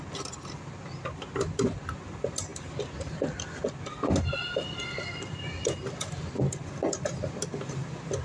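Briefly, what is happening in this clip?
Screwdriver turning out the screws of an electric iron's plastic shell: irregular light clicks and taps of the tip in the screw heads and against the plastic, with a few louder knocks.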